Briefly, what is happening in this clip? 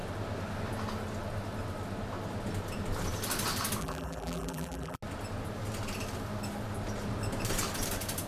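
Cabin sound of a moving city route bus: the engine runs with a steady low drone under road and tyre noise.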